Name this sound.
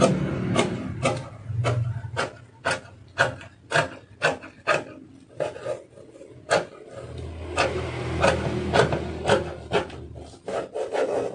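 scissors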